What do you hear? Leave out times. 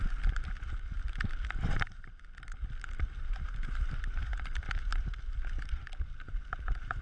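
Mountain bike descending fast over a wet, stony gravel trail: constant tyre roar and clatter of loose stones and the bike's parts, with wind buffeting the microphone.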